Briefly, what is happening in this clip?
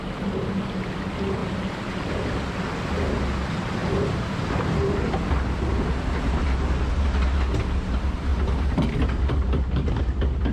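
Log flume boat hauled up a chain lift hill: the lift chain runs with a steady low drone and rapid clattering clicks under the hull.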